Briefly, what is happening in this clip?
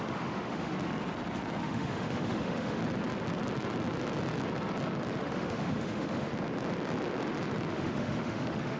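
Steady, dense din of a large outdoor crowd, many voices blending together without a break.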